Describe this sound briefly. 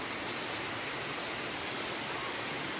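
Waterfall and fast-flowing river water rushing steadily, an even noise with no breaks.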